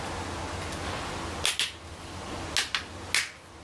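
Plastic screen bezel clips on an HP ProBook 650 G1 laptop lid snapping into place as a finger is run along the edge: about six sharp clicks, some in quick pairs, starting about one and a half seconds in.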